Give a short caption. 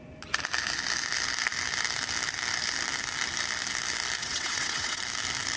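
Wire-feed welder's arc crackling steadily through one continuous weld bead.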